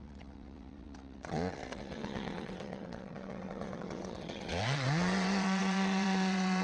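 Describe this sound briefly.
Two-stroke chainsaw idling.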